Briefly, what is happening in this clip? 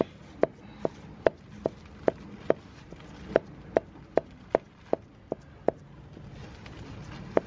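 Heavy knife chopping raw meat on a round wooden chopping block, hand-mincing it for momo filling.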